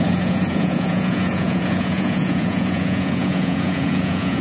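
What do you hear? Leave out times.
Kubota rice combine harvester running steadily while harvesting.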